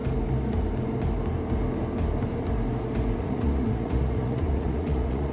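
A hobby spray booth's extractor fan running with a steady hum and rumble, while a gravity-feed airbrush hisses on and off, spraying paint onto a plastic model part.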